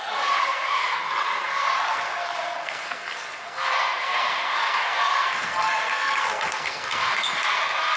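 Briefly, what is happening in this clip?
Basketball bouncing on a hardwood gym floor during play, with players' and spectators' voices calling out across the gym.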